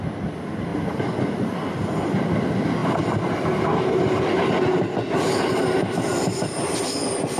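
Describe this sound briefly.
A JR Central electric commuter train running through the level crossing.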